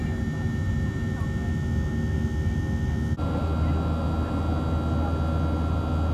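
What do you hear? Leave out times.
Boeing 737-700's CFM56-7B turbofan engines running at climb power, heard inside the cabin by the wing: a steady rumble with several steady whining tones.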